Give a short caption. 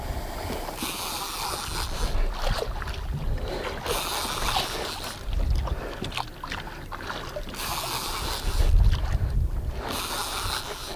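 Wind buffeting the microphone over water sloshing against a small boat, with spells of a Water Killer conventional reel whirring as it is cranked in, fighting a fish on a bottom rig.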